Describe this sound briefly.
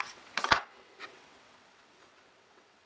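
Cardboard box and clear plastic blister tray being handled and opened.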